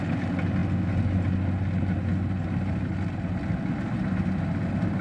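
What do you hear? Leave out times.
Diesel engine of a Kubota DC-70 Plus rice combine harvester running steadily as it harvests, with a constant low hum.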